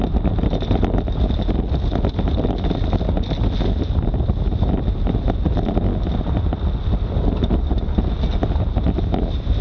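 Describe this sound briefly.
Jeep driving with a homemade side-mounted mower chopping through tall grass and brush: loud, steady noise of engine, cutter and grass strikes, with heavy wind buffeting on the side-mounted microphone.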